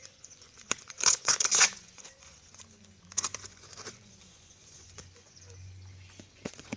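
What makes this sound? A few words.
cardboard box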